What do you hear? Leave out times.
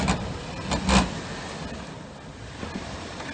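Toyota FJ Cruiser's V6 engine running under load as the SUV crawls through deep snow, its tyres churning and crunching the snow.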